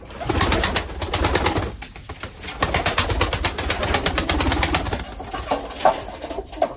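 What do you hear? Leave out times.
Pigeons cooing, with several bursts of rapid rustling noise.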